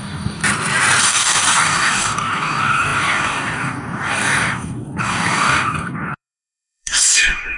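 Small electric radio-controlled crawler truck driving, its motor and gears whining with scraping and grinding from the tyres and chassis on the terrain; it cuts off suddenly about six seconds in. Near the end a short bright chime with ringing tones.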